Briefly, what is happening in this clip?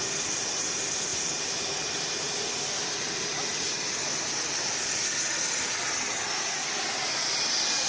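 Steady machinery noise of a running plastic hose extrusion line: a continuous hiss and hum with a faint steady whine.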